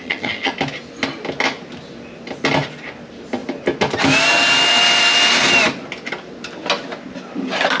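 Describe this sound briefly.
Cordless drill/driver backing screws out of the refrigerator's interior panels.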